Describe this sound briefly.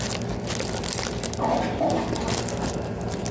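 Close-up mouth sounds of a man biting into and chewing a flour-tortilla burrito.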